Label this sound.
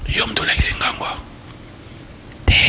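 whisper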